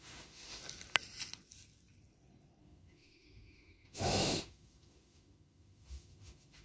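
A goat gives a single short breathy snort, a pitchless rush of air lasting about half a second, about four seconds in. Faint rustling of straw comes before it.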